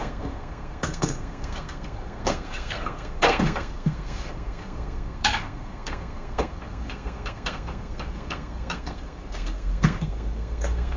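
Irregular clicks and light knocks of hands working parts inside an open desktop PC case, pulling out the graphics card.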